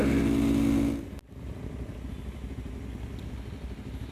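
Motorcycle engine running steadily at speed under the rider, then about a second and a half in the sound drops suddenly to a quieter, rough rumble of wind and road noise.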